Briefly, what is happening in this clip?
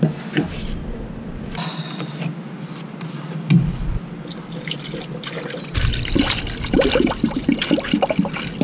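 Scattered light plastic clicks and knocks as a spill-free funnel is handled and fitted to the radiator filler neck.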